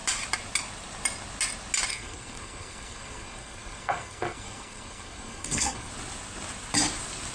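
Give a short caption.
A utensil knocking and scraping against a metal wok as squid adobo is stirred, a string of irregular sharp clacks.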